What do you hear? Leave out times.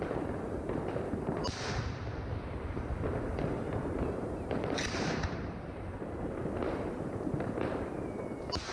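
Fireworks display.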